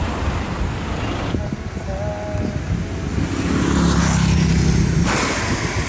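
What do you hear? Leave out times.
Road traffic on a town street: cars driving past one at a time over a steady background of street noise.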